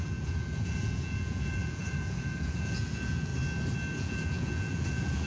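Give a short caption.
Freight cars rolling past on steel rails: a steady low rumble of wheels on track, with scattered clicks as the wheels cross rail joints.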